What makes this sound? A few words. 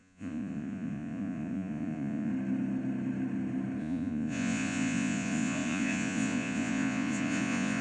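motor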